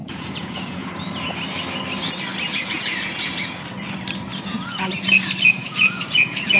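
Birds chirping and calling outdoors, many short calls that grow busier and louder from about halfway through.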